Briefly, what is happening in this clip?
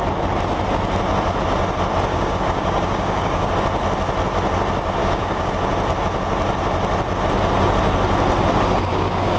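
Alsthom diesel-electric locomotives idling close by.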